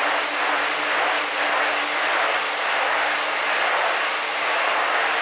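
Motor-driven rotating test rig spinning, a loud steady whirring hiss with a faint even hum underneath.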